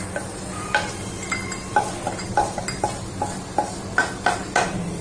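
Cookware clinks as ghee-fried cashews are scraped and tipped out of a non-stick kadai into a small glass bowl: a string of small sharp clinks, the loudest three close together near the end.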